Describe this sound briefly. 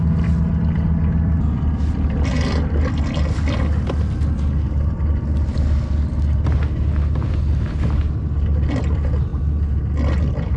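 Hands rigging fishing tackle on a plastic sit-on-top kayak: scattered small clicks and rustles of line, hook and gear over a steady low rumble.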